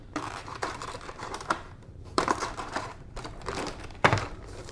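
Clear plastic packaging bag crinkling in several short bursts as it is handled, with the rustle of a small cardboard box and one sharp knock a little past four seconds in.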